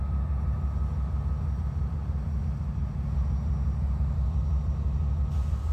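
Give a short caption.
Union Pacific GE diesel-electric locomotive's engine running with a loud, steady low rumble.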